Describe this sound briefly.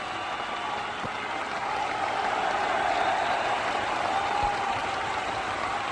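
Audience applauding.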